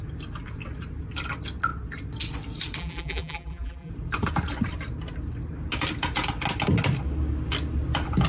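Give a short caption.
Irregular light clicks and clatters of kitchen utensils and dishes being handled.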